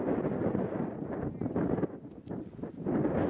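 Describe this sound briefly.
Mount Etna erupting.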